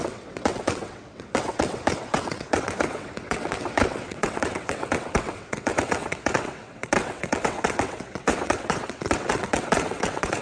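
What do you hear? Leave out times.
Aerial fireworks display going off.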